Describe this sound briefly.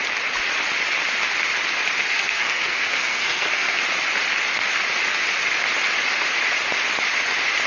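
Steady rain falling on forest foliage: an even hiss with scattered sharp drop ticks throughout.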